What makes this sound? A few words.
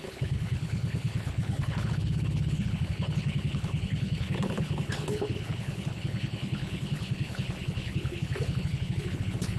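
engine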